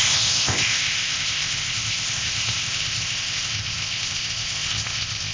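T-bone steak sizzling in hot oil in a frying pan. The sizzle starts suddenly as the steak goes into the pan and then runs steadily.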